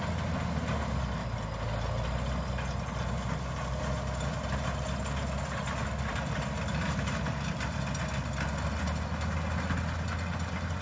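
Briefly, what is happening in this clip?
Ford farm tractor engine running steadily as it pulls a hay mower-conditioner across a field.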